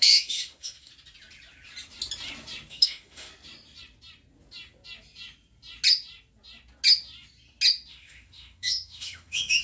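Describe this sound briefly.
A flock of lovebirds in an aviary chirping with many short, high calls and wing flaps.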